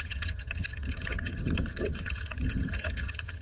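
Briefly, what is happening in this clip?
Underwater reef ambience: a dense, steady crackle of tiny clicks, the sound typical of snapping shrimp, with irregular low gurgles of water and bubbles as the catch on the spear is handled.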